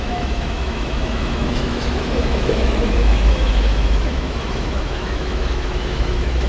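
Hong Kong double-decker electric tram running along its street rails, heard from on board: a steady low rumble with a faint whine.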